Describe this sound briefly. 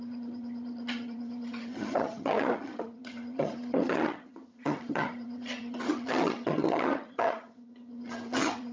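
Plywood panels handled and fitted into a plywood cabinet frame: irregular knocks, bumps and scrapes of wood on wood, busiest in the first two-thirds and thinning to a few taps later. A steady low hum runs underneath.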